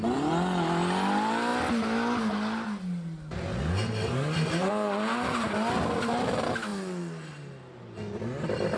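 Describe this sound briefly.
Turbocharged Honda Civic's engine revved up and down several times at the drag-strip start line.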